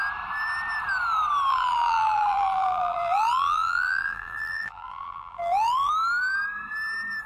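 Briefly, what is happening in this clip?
Ambulance siren wailing.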